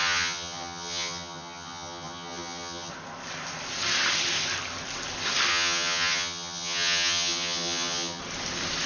Sound effects > Objects / House appliances
Recorded that sound by myself with Recorder - H1 Essential